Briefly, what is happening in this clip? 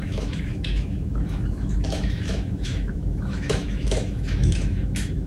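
Raccoon eating from a tray: a run of small, irregular clicks and crunches as it picks up and chews food, over a low steady hum.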